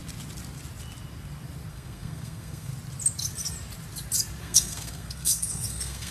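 Short high squeaks and crackles of leaf litter as baby monkeys scramble and play, clustered from about two and a half seconds in, over a steady low rumble.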